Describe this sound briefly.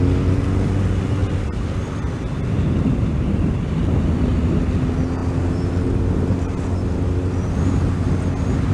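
Motorcycle engine under way.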